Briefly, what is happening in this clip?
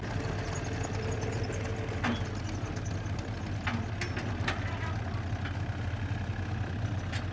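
Tractor diesel engine idling steadily.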